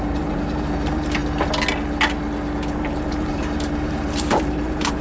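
Fishing boat's engine running with a steady hum, with several sharp knocks and clacks as longline gear and halibut come aboard over the rail; the loudest knock comes about four and a half seconds in.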